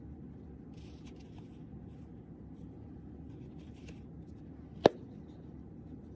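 Faux-leather jewelry box being handled, with faint rubbing and scraping, then its hinged lid snapping shut in one sharp click about four and a half seconds in.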